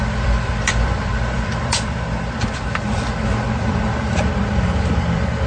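Steady low background hum, with a few short sharp clicks, the clearest about a half and one and a half seconds in.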